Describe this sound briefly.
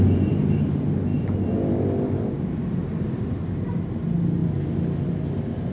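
A motor vehicle engine running and revving, its pitch rising and falling several times.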